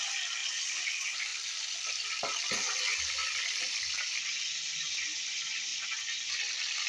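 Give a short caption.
Chicken pieces frying in hot fat in a metal pan: a loud, steady sizzle that starts suddenly as the chicken goes in. A few light clicks come from a metal spoon against the pan.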